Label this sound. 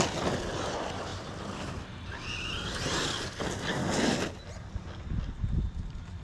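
RC truck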